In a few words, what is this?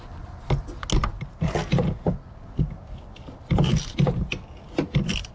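hand tools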